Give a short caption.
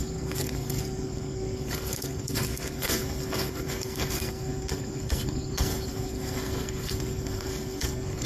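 Steady calling of insects, crickets among them.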